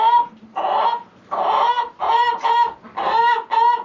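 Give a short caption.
Poultry calling.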